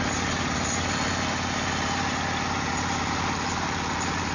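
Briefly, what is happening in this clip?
Steady engine drone with wind and road noise from vehicles cruising at highway speed, a motorcycle running alongside the car.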